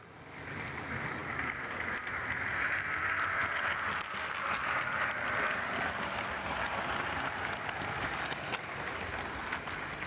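Garden-scale model train running past on its track, its wheels and motor making a steady rushing sound that swells as it passes close and then eases, with scattered light clicks near the end.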